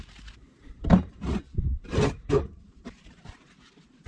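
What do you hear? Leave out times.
Paper towel rustling and rubbing by hand as small screws, nuts and washers are wiped dry, with light clicks of the metal parts.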